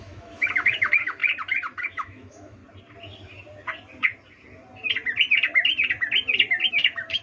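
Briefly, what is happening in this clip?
Yellow-vented bulbul (trucukan) singing.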